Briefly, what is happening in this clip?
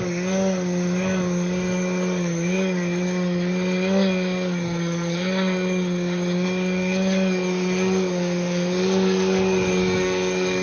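Electric motor and propeller of a 91-inch Slick 540 aerobatic RC plane hovering prop-up on a 12S battery, a steady drone whose pitch wavers slightly with small throttle corrections.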